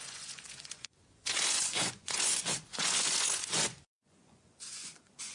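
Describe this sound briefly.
Foam-bead slime (floam) being squeezed and pressed by hand.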